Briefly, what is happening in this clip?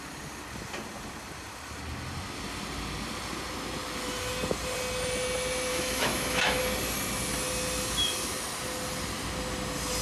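Sumitomo SH200-5 hydraulic excavator running while its boom, arm and bucket are worked, with a handful of sharp clunks.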